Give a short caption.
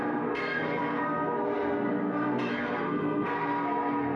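Several church bells ringing together, a continuous stream of overlapping strokes with long ringing tones.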